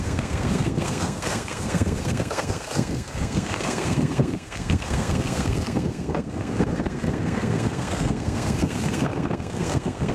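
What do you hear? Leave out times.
Wind rushing and buffeting over a helmet-mounted camera's microphone during a downhill ski run, loud and steady with brief dips.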